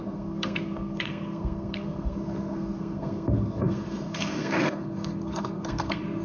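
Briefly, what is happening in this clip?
A steady low hum with scattered sharp clicks and taps: a few faint ticks early on.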